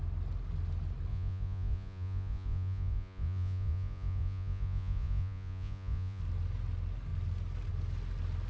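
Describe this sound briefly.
A charter boat's engine running steadily under way, a low, even drone.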